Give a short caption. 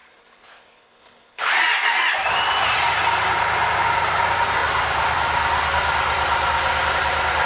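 A few faint clicks.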